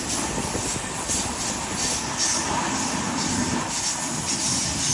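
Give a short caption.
Passenger train running at speed, heard from an open coach door: a steady rumble of the wheels on the rails, with scattered clacks as the wheels pass over rail joints.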